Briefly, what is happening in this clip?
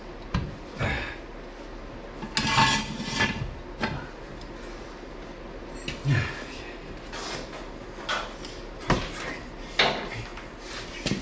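Irregular metallic clanks and clinks as steel tools and parts are handled and knocked together on a truck frame and rear axle, a few of them ringing briefly.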